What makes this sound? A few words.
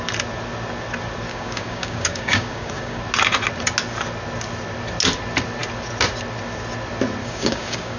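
laptop disassembly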